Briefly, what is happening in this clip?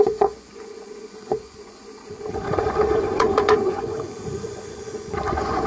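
Scuba diver breathing through a regulator underwater.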